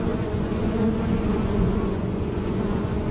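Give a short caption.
Honeybees flying at a hive entrance, many wings together making a steady, continuous buzzing hum.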